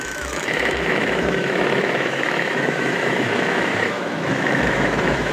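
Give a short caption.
Riding a motor scooter in town traffic: the engine running under a steady wash of road and traffic noise, with wind gusting on the microphone.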